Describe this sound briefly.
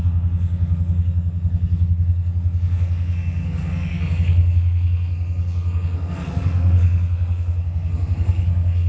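CN freight train running past with its SD70 diesel locomotives.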